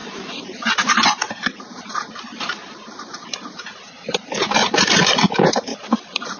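Light clicks, taps and rustling of hands handling the power cord and wires at an electric hob's terminal block, in two clusters about half a second in and around four and a half seconds in.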